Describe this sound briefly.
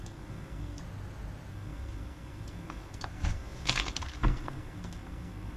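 Typing on a computer keyboard.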